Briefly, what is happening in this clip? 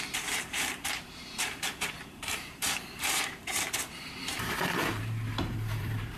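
Dry pinto beans clicking and rattling against each other as hands spread them across a mat.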